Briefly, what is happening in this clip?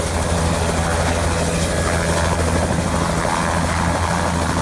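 Bell 206-type two-bladed helicopter hovering and setting down on its landing pad. The rotor beats fast and steadily under the engine's whine, at an even, loud level.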